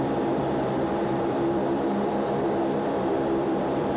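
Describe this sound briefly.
Saab 340B's General Electric CT7 turboprop engine and propeller running at taxi power, heard from inside the cabin.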